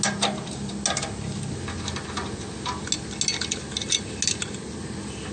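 Scattered light metallic clicks and clinks as a truck's disc horn is worked loose from its mounting bracket by hand, a cluster of them late on.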